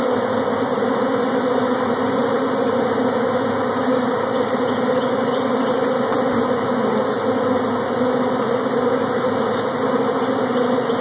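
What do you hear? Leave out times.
Honey bees buzzing in a steady, even hum as a cutout colony is being hived.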